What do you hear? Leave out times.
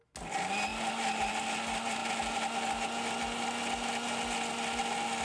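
Electric mixer-grinder blending papaya peels with a little water into a paste.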